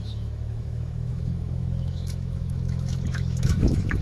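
Live fish splashing and flapping in shallow water in a metal basin, beginning about three and a half seconds in, over a steady low hum.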